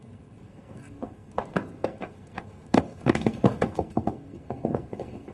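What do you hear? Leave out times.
A quick, irregular run of sharp clicks and knocks.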